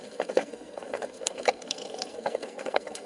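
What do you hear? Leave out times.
One-handed bar clamps being placed and squeezed tight along a glued plywood strip: a busy, irregular run of small clicks, rattles and scrapes.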